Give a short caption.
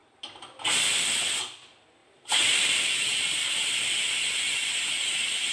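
Pressure cooker venting steam in a loud, steady hiss as its whistle weight is lifted by hand to let the pressure out early. A short burst comes first.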